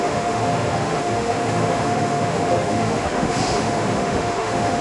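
Steady background noise: a low hum with a faint constant whine above it.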